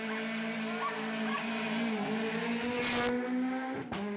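Rally car engine at high revs as the car passes close by, its note held steady. There is a short burst of noise about three seconds in and a sharp crack about a second later.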